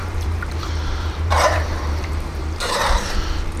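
Thick chili being stirred with a metal spoon in a cast-iron pot: wet swishing and squelching of the beans, tomatoes and meat, louder twice, about one and a half seconds in and again near three seconds. A steady low hum runs underneath.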